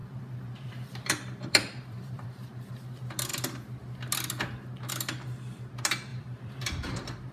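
Hand socket ratchet clicking in short runs as it is swung back and forth, tightening the hitch frame's U-bolt nuts. A steady low hum runs underneath.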